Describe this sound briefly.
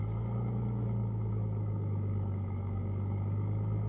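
Nissan Skyline R32 GTS-t's RB20DET turbocharged inline-six cold-starting, heard at the tailpipe: the starter cranks.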